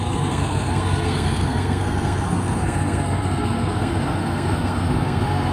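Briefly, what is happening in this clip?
New Holland FX48 self-propelled forage harvester running under load while it chops corn stalks for green fodder: a steady, heavy engine drone with a thin steady whine over it.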